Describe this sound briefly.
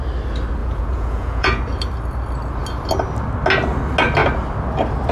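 Metal clinks and knocks of a Kawasaki KLE500 side stand and its pivot bolt being worked into the frame bracket.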